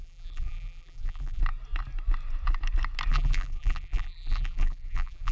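Footfalls of a player running, jolting a helmet-mounted camera in a quick even rhythm of thuds, about three or four a second, over low wind rumble on the microphone.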